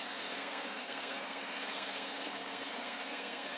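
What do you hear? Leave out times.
Engine-driven sawmill circular saw table running steadily while a wooden beam is ripped into thin planks.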